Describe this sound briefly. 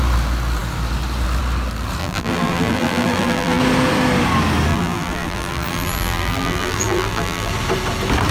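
Hino 500 side-loading garbage truck working a kerbside bin pickup.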